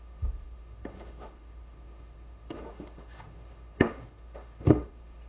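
Hands picking up and handling a deck of cards on a table: a soft thump, scattered light taps and rustles, then two sharp knocks about three and a half and four and a half seconds in.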